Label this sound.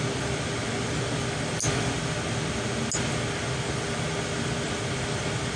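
computer mouse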